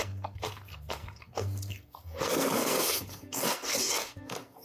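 Close-up wet chewing of seafood udon noodles, then two long, loud slurps from a small bowl of udon in maesaengi seaweed broth about halfway through, followed by more chewing.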